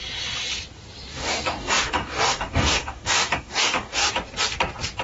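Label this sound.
hand painting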